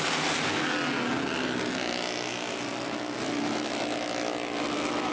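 Engines of composite vỏ lãi racing boats running at speed, their pitch sliding as the boats pass.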